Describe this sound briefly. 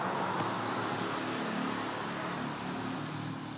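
A motor vehicle's engine passing by.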